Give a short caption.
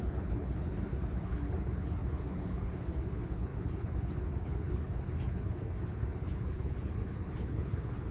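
Steady low rumble and hum of a moored cruise ship's onboard machinery, with no change in level.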